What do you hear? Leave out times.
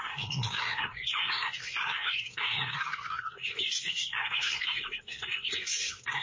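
Budgerigars chattering and squawking: a dense run of rapid, harsh warbling calls.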